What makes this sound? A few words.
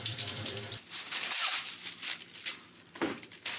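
water tap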